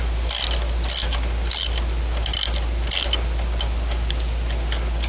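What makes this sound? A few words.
ratchet wrench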